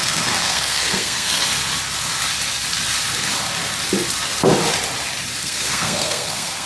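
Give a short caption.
Wooden spatula stirring thick, sticky glutinous rice cooked in coconut milk (biko) in a pan on the heat, over a faint steady sizzle.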